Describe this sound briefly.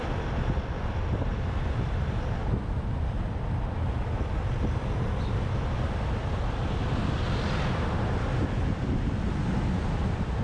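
Steady road and wind noise from a moving motorcycle, the wind buffeting the microphone.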